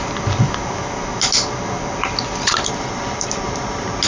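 A handful of faint, sharp clicks of a computer mouse, spaced unevenly, the loudest nearly three seconds in.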